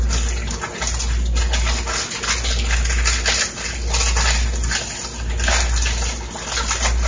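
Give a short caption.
A plastic zip-top bag of raw egg mixture being squeezed and kneaded by hand, crinkling and squishing.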